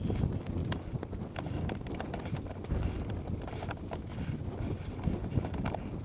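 Wind buffeting the camera's microphone in a steady low rumble, with scattered sharp knocks and clicks at irregular intervals.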